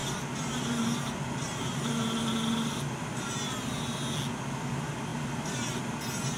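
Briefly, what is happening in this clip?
Nova Flair II LA Premium nail dust collector's fan running with a steady hum while an electric nail drill files acrylic nails; the drill's whine repeatedly slides down in pitch as the bit bears on the nail, with a scratchy filing noise over it.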